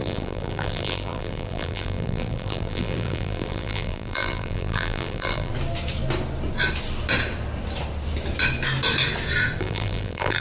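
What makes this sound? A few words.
cutlery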